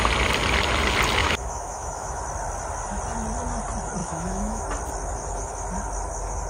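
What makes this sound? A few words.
crickets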